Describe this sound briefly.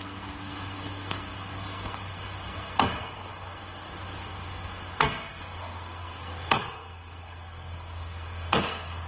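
Jersey-pattern axe with a 3.5-pound head chopping into a felled white ash.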